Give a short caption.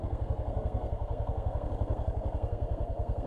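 Motorcycle engine running at a steady pace while riding a gravel track, its exhaust beat even and rapid.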